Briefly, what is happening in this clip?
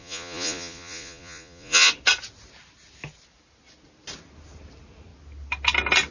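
Steel pulley-block parts clinking and knocking as they are handled and fitted together: a bolt pushed through the painted side plates and hook swivel, spacers and plates set down on the bench. Irregular sharp metal clinks.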